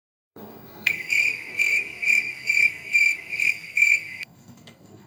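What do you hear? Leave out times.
Cricket chirping.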